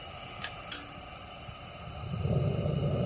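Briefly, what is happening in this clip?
Camping lantern burning.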